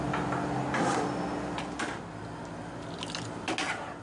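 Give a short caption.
Chopsticks clinking and tapping against a metal cooking pot and a ceramic bowl while cooked ramen noodles are lifted out and transferred, several of the knocks ringing briefly.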